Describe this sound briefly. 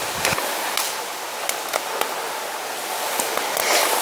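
Food sizzling in a cast iron skillet over a campfire: a steady soft hiss broken by many sharp pops and crackles.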